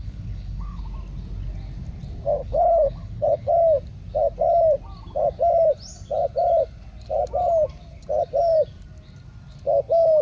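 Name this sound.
spotted dove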